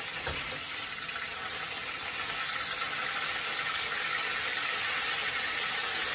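A pan sauce of Worcestershire sauce, soy sauce and butter sizzling steadily in a hot frying pan as it is stirred, with a light knock about half a second in.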